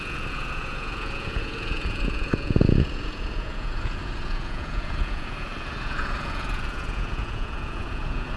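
Go-kart engines running steadily as karts drive round a track, with a short low thump about two and a half seconds in.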